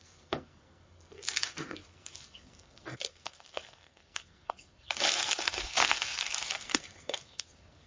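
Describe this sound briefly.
Crinkling and rustling handling noises.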